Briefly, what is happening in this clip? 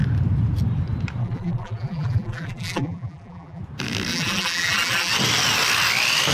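Cordless drill with a 1/8-inch bit boring pilot holes through a Jeep Wrangler hardtop.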